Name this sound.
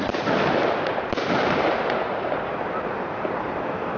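fireworks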